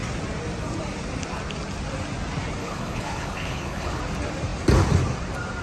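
Steady background noise of a large warehouse store. About four and a half seconds in there is a sudden loud thump, followed quickly by a smaller one.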